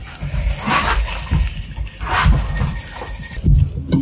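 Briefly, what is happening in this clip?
Coarse spice rub of sea salt and cracked black pepper shaken from a shaker onto a beef chuck roll, the granules pattering onto the meat, with hands rubbing and pressing the rub in so it does not fall off.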